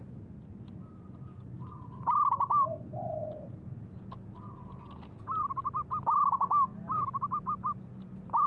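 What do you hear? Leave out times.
Zebra dove cooing.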